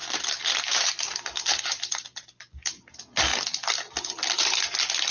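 Foil wrapper of a Panini Select UFC trading-card pack crinkling and tearing as it is handled and ripped open. It comes in two spells of rustling with a short pause about halfway.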